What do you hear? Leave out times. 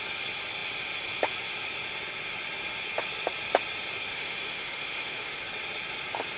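Steady hiss of a chrome pressure heater's burner.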